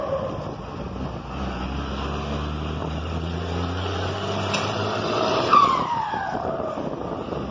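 Mercedes-Benz 1113 truck's diesel engine running steadily on the move, with a falling whistle-like tone at the start and a louder one about five and a half seconds in.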